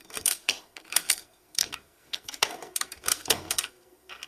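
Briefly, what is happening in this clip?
Typing on a mechanical keyboard with DSA-profile keycaps, some of them 3D-printed: quick runs of clacking keystrokes.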